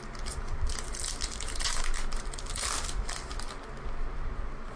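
Foil wrappers of Panini Mosaic football card packs crinkling and rustling as hands handle and tear open the packs, with two louder bursts of crinkling about two and three seconds in.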